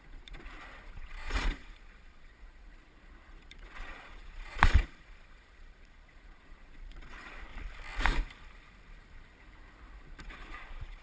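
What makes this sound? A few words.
rowing boat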